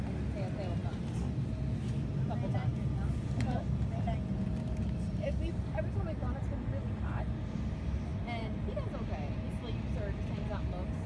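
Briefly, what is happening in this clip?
Steady low rumble inside an airliner's cabin as the plane rolls along the runway, with passengers' voices chattering throughout.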